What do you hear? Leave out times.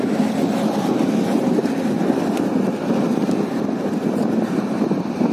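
Steady, even vehicle rumble with no distinct events.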